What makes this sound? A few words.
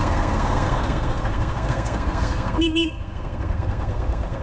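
motorcycle engine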